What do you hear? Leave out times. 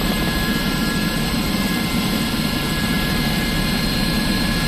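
Aérospatiale SA 341F Gazelle helicopter in steady flight, heard from inside the cabin: the Turbomeca Astazou turboshaft's steady whine, several high whistling tones held level, over the low, even rumble of the rotor.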